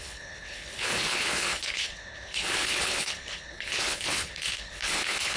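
MAC Studio Mist aerosol foundation can spraying in several short hissing bursts, the longest close to a second, with brief gaps between them as the mist is passed across the face.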